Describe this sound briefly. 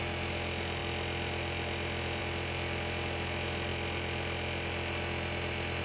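Bostitch 6-gallon air compressor running steadily, its motor and pump filling the tank under load and drawing about 10.4 amps.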